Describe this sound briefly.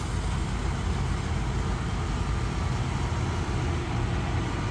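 Bizon Rekord combine harvester running in the field, a steady, dense drone of diesel engine and threshing gear.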